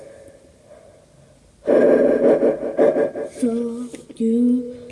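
A girl's loud breathy gasp blown straight into a handheld karaoke microphone about two seconds in, followed by three short held sung notes.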